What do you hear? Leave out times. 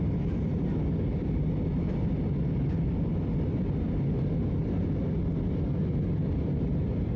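Steady cabin noise inside an Airbus A320 descending: an even low rumble of engines and airflow.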